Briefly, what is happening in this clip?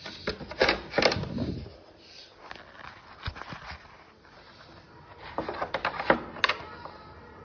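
Plastic and metal handling noise as a bolt is worked into a black plastic motorcycle body panel: scattered clicks, taps and rattles in a few short clusters.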